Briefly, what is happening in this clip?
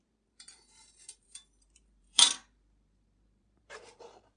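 Workshop tool sounds on metal: a sharp click.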